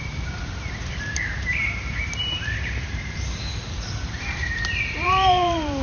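Birds chirp in the background. About four and a half seconds in, a cat gives a long, drawn-out yowl that slides steadily down in pitch.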